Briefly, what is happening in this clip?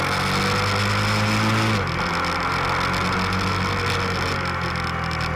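Motorcycle engine under way, recorded onboard over a steady rush of wind.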